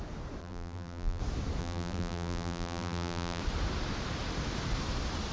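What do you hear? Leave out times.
Heavy ocean surf and wind.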